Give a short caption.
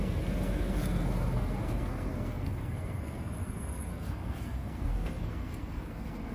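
Heavy truck's diesel engine running at idle, a steady low rumble.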